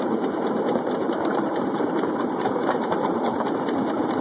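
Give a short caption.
Miniature live-steam locomotive running along the track: a steady, fast, even clatter of exhaust beats and wheels.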